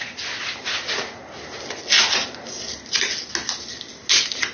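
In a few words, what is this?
tearing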